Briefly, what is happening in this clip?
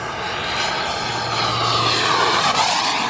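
Black Mamba turbine of a Feibao Mirage F1 model jet in flight, making a fly-by.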